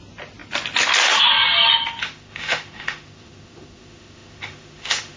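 Plastic clicks and clatter from handling a DX Ultra Z Riser toy and its parts: a loud burst of rattling about a second in, then a few separate sharp clicks.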